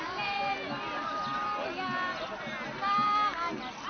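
Voices of adults and children in a crowd, talking and calling out over one another. Some high children's voices are held briefly, and the voices get louder just after three seconds in.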